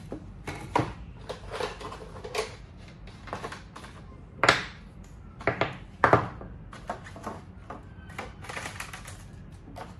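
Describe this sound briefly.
Wooden and plastic gardening items (a wooden dibber, a wooden pot maker, a plastic seed tray) handled and set down on a glass tabletop and in a wooden box: scattered clicks and knocks, a few of them sharper and louder.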